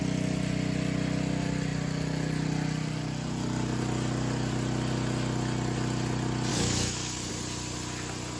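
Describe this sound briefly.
A pressure washer running steadily: its motor hums under the hiss of water jetting from an undercarriage-cleaner spray bar against a riding mower's deck and the wet pavement.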